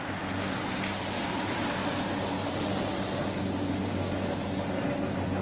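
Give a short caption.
Vintage electric tram running past on street track, a steady low hum.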